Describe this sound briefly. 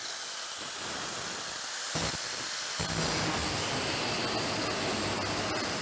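Angle grinder with a cut-off disc cutting through the steel A-pillar of a 1951 Chevy truck cab.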